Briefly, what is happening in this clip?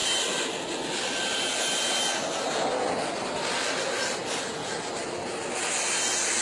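Uncontrolled gas blowout at an oil well: high-pressure gas jetting out of the wellhead with a loud, steady, jet-like rush.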